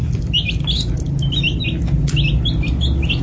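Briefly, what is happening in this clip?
Baby chicks peeping: a constant stream of short, high cheeps from several chicks, over a low steady hum.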